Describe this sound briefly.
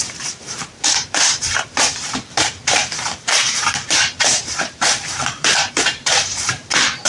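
Tarot cards being shuffled by hand.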